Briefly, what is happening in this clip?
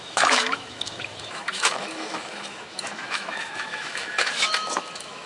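Firewood and cookware being handled at a clay wood-fired stove. Scattered light knocks and clinks.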